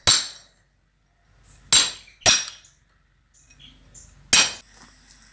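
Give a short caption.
Sharp metallic clinks as welded wire mesh is struck with a hand-held cutting block over an iron plate, cutting through the wires.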